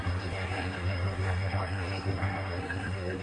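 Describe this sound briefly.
Diesel-hauled passenger train pulling into a station platform.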